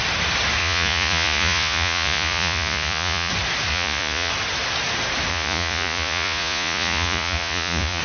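Heavy rain pouring steadily, an even dense hiss.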